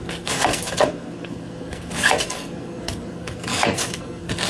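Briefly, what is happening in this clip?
Kitchen knife slicing a leek into rings on a plastic cutting board.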